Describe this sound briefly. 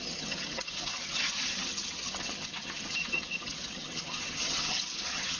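Pink salmon steaks frying in a hot pan: a steady sizzle of oil with many scattered small crackles and pops.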